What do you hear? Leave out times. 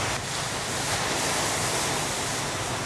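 Lake Superior waves breaking on the shore.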